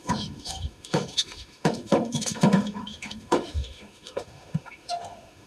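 Hands handling a clear plastic bottle and fishing line at the hook of a dial hanging scale: a string of irregular sharp clicks and taps. The loudest come a little over one, two and three and a half seconds in.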